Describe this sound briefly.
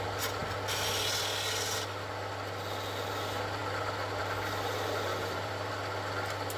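A homemade wood lathe runs steadily with a low hum from its 0.27 kW single-phase electric motor. A hand-held steel tool scrapes and cuts the spinning wooden workpiece, throwing off shavings.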